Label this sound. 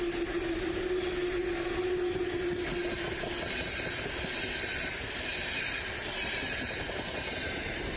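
freight train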